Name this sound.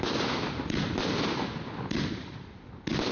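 fireworks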